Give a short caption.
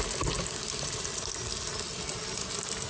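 Breaded cabbage cutlet shallow-frying in oil in an electric skillet: a steady crackle of many small pops.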